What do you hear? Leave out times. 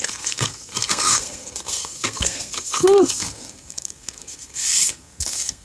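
Paper rustling and crinkling as printed cards and tissue-paper packing are handled in a cardboard box, with scattered light clicks and taps.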